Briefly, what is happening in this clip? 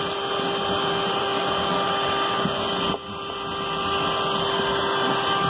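Vacuum cleaner running steadily with a constant motor whine, its hose nozzle sucking along the vehicle's carpeted floor, with a few brief knocks along the way.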